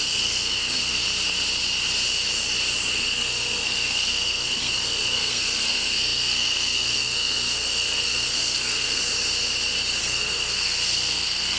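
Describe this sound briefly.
F-15 jet engines idling on the ramp: a steady, high-pitched turbine whine over a dull rush.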